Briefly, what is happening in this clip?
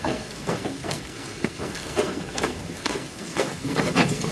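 Burrell steam traction engine running slowly on the road.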